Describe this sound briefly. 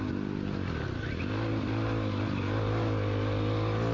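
Cannondale quad's single-cylinder four-stroke engine under way, revving up and down again and again as the rider accelerates, shifts and backs off, with brief drops in pitch between pulls.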